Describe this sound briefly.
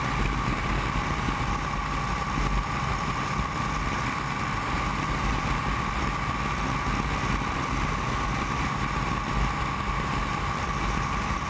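Open-cockpit biplane's engine and propeller running steadily in cruise flight, a constant drone with a sustained tone, mixed with wind rushing past the open cockpit.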